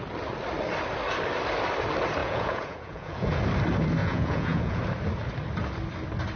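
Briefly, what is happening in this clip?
Old wooden barn collapsing under an excavator: a long rush of crashing debris.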